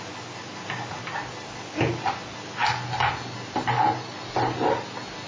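A dozen or so sharp clicks and knocks at irregular spacing, starting about one and a half seconds in, the loudest near the end, over a steady low hum.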